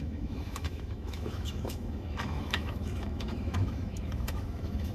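Scattered light clicks and taps of screws and hard plastic and metal intake parts being handled and fitted by hand, over a steady low hum.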